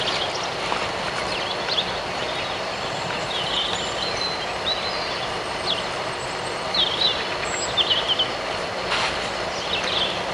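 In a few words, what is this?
birds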